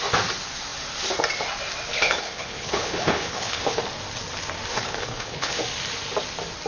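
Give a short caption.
Wide rice noodles and chicken sizzling in a hot wok, with a metal ladle repeatedly scraping and clanking against the wok as they are stir-fried.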